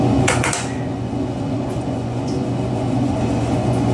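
Three quick light clicks about half a second in, then a steady low hum.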